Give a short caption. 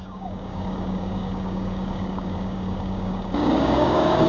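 Caterpillar 308E2 mini excavator running while it digs.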